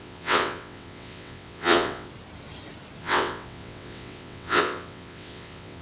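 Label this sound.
breathing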